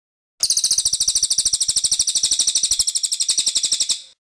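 Cililin (crested jay) giving a fast, high-pitched rattling call of about eleven even pulses a second. It lasts about three and a half seconds and stops abruptly.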